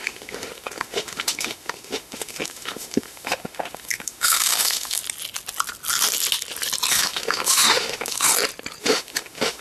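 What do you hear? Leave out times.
Close-miked biting and chewing of crispy-coated fried chicken (BBQ Golden Olive).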